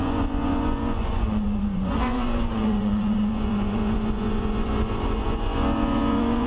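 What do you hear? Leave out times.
Honda K20 inline-four in a Toyota MR2 Spyder, heard from inside the cabin while driven hard on track.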